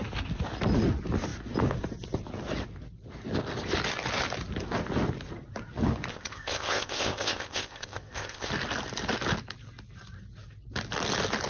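Irregular crinkling and rustling of a plastic face-wipe packet being handled and a wipe being pulled out and used. The sound is busiest through the middle and thins out near the end.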